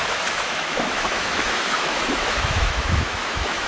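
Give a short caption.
Small surf breaking and washing in over shallow sand as a steady hiss.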